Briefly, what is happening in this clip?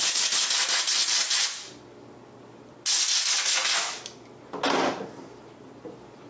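Compressed-air blow gun hissing in repeated blasts as it blows out a folding pocket knife.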